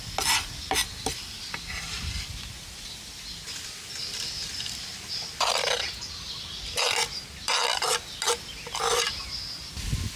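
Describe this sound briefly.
Cleaver chopping red chilies on a wooden chopping board.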